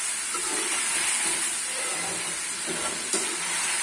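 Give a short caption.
Chicken frying in oil in a pan, sizzling steadily while a spoon stirs it in regular strokes, with a few sharp knocks of the spoon against the pan. It is the bhuna stage, the chicken being browned before the potatoes go in.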